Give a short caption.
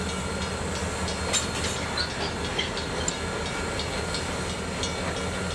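Diesel-electric locomotive engine running steadily at close range, a deep, even hum with no pauses, as the locomotive creeps along the track.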